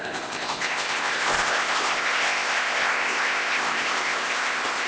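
Studio audience applauding, swelling about a second in and holding steady.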